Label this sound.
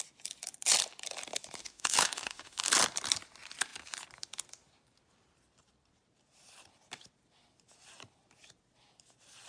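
foil wrapper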